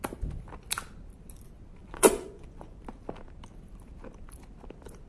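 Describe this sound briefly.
Close-miked chewing of a wet paste of edible clay with sandy clay mixed in.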